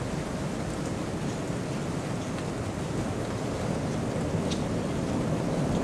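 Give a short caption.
Steady rain, an even hiss with a few drops ticking.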